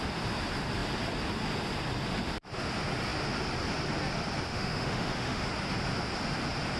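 Loud, steady rush of a rocky waterfall cascade close to the microphone, white water pouring over boulders; the sound cuts out for an instant about two and a half seconds in.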